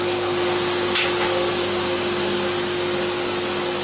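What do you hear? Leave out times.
A machine running with a steady whir and hum that holds one constant tone.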